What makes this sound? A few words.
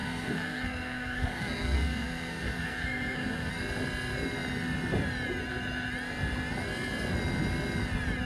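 electric reel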